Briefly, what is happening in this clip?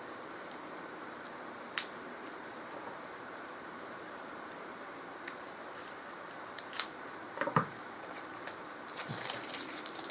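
Hands handling a boxed tarot deck and its packaging: a few light taps and clicks.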